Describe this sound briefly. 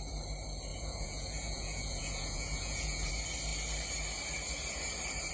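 A light locomotive running without a train approaches and passes.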